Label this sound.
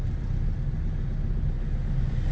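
rumble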